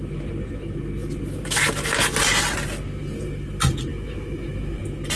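Small plastic bag crinkling as it is handled and opened, in two rustling spells: one about a second in lasting just over a second, and a shorter one near the end, with a single short tap in between.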